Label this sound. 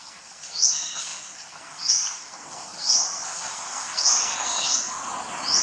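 bird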